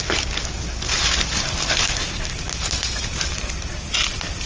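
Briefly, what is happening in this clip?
Dry leaves and twigs crackling and rustling underfoot and under hand: scattered sharp snaps and ticks.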